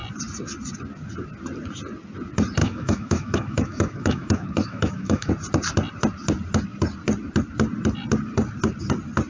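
Gloveless punches landing on a hand-held strike pad, starting about two and a half seconds in as a fast, even run of about four to five slaps a second.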